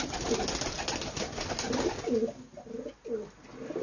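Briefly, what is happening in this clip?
Teddy pigeons flapping and scuffling on a wooden perch.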